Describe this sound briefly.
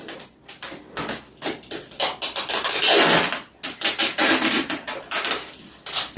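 Wide packing tape pulled off its roll in a series of ripping bursts as it is wound round and round.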